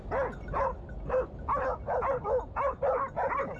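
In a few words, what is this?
dog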